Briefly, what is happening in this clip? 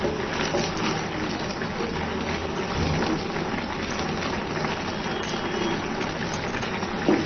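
Chopped tomatoes bubbling as they cook down in a kadai over a medium gas flame, stirred with a spatula.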